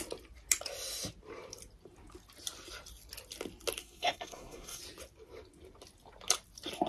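Two people eating by hand close to the microphone: chewing, lip-smacking and wet mouth clicks, coming irregularly and unevenly loud.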